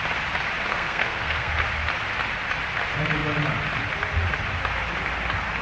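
Audience applauding after a jazz band number, a steady dense clapping with a few voices mixed in.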